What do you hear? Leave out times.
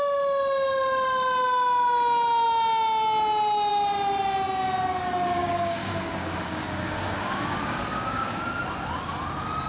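Emergency-vehicle sirens. A fire-rescue ambulance's siren wails up and down.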